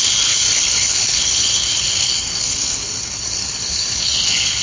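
Thin cocoa-tinted rice batter sizzling as it is piped in lines onto a hot oiled tawa over a low flame: a faint, steady, high hiss.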